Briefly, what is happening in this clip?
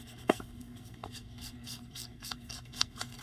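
Round foam ink blending tool dabbed against the edges of a paper tag, making short tapping pats.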